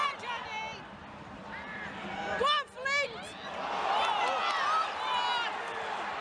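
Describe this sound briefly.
Football crowd in a stadium stand: many voices shouting and calling at once, loud and continuous, swelling and easing, with a few short sharp strokes among them.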